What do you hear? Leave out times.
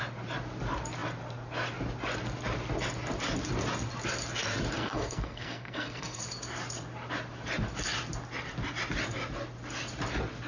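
Two dogs play-wrestling on a bed: growls and breathing mixed with scuffling on the bedding, in irregular bouts that come and go.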